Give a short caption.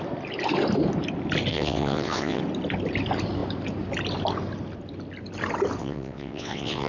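Aqua-Bound kayak paddle stroking through a floating mat of duckweed.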